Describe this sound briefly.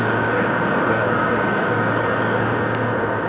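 Steady machinery noise on an aircraft flight line.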